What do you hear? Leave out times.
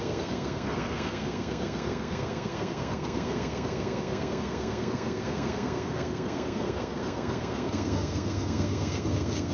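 Canadian Pacific freight train passing on a curve.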